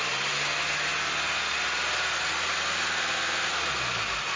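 Exhaust of a VW Transporter T5's 1.9 TDI (BRS) four-cylinder turbodiesel running, heard close up at the tailpipe as a steady rushing hiss over the engine's low, even running note.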